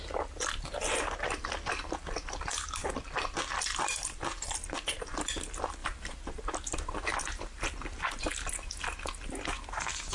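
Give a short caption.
Close-miked eating of wide mianpi noodles: slurping strips of noodle and chewing, a dense, irregular run of short mouth clicks and smacks.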